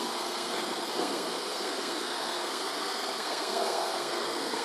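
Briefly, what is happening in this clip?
Waterfall pouring down a rock face and splashing below, a steady, even rush of falling water.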